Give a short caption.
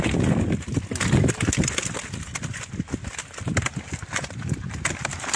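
Water sloshing and splashing as a perforated plastic fish basket of tilapia is hauled out of the water and handled, with irregular knocks and rustling throughout.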